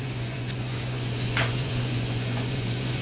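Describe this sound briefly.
Small tank-tread robot driven by servo motors, running steadily with an even mechanical hum and a few sharp clicks.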